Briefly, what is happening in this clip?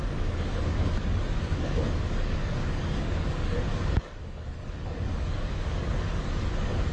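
Walt Disney World monorail train running along its beamway, heard from inside the passenger car.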